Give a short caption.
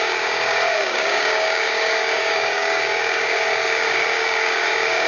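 Reaim 450 W electric jigsaw cutting a circle in plywood, its motor running with a steady drone whose pitch dips briefly a couple of times.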